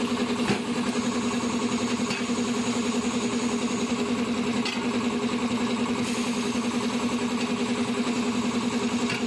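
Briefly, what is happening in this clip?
Shop air compressor running with a steady, even drone. A higher hiss rises several times over it.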